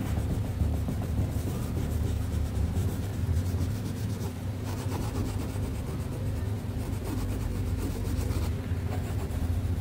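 Crayon scribbling back and forth on paper as an area is coloured in: a faint, continuous scratchy rubbing over a steady low hum.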